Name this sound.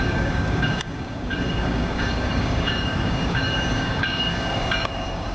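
train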